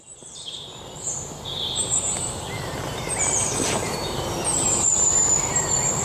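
Birds chirping and twittering over a hiss of outdoor ambience, fading in from silence and growing steadily louder.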